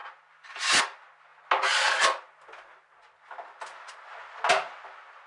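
A notched spreader scrapes adhesive across a plywood panel in a few short strokes; the longest and loudest comes about one and a half seconds in. A sharp knock follows about four seconds in.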